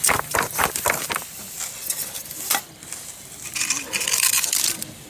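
Scattered clicks and knocks of wood being handled at a metal folding fire pit, then a brief scraping rustle about four and a half seconds in as a wooden plank is laid onto it.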